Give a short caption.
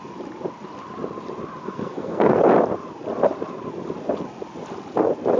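Wind buffeting the microphone.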